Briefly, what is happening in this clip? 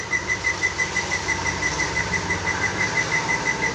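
Baby bird begging while being hand-fed: a steady, rapidly pulsing high call.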